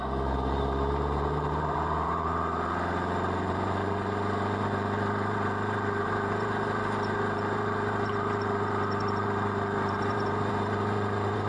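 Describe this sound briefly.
Land Rover Defender 110's remapped TDCi diesel engine pulling under load while towing a tractor on a trailer.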